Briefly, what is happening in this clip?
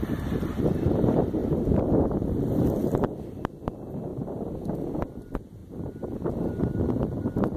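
Wind buffeting the microphone in uneven gusts.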